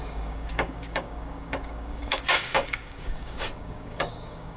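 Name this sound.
staple gun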